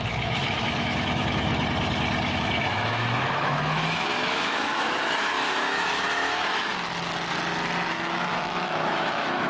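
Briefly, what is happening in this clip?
Pontiac Trans Am and pickup truck engines running at the drag strip start line.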